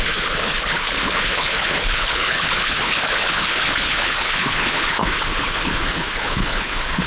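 Steady rushing noise of running water, with a few soft footsteps, breaking off abruptly near the end.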